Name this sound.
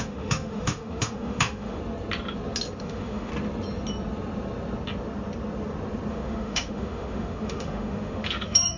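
hammer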